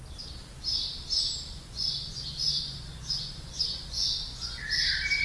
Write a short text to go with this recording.
There was a huge barn on the campsite where we were staying, and it was full of birds including swallows and swifts and blackbirds and wood pigeons (I think). The big resonant barn amplified their songs in such a lovely way that I wanted to document it. EDIROL R-09 left on top of an old boiler for 35 minutes - this is an excerpt of a much longer recording.